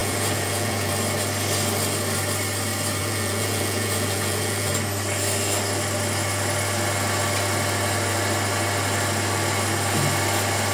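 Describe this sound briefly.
Shimpo RK10 electric potter's wheel running at a constant speed: a steady motor hum with an even hiss.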